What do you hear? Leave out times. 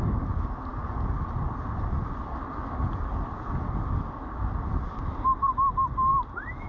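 Wind rushing and buffeting against the microphone while cycling, a steady noise with gusts.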